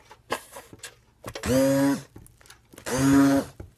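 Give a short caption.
Stick blender in a crock pot of very thick hot-process soap paste.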